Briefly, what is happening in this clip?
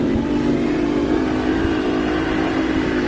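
Supercharged engine of a Chevrolet two-wheel-drive super modified pulling truck running hard under load as it drags the sled.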